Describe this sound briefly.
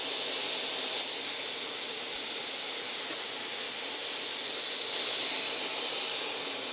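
Shaper Origin handheld CNC router running.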